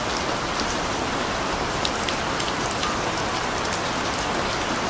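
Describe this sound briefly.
Steady rain falling, with many scattered sharp ticks of individual drops landing.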